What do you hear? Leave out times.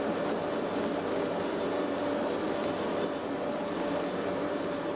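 Cab of Class 87 electric locomotive 87033 running along the line: a steady electric hum with a few held tones over the rumble of wheels on the rails.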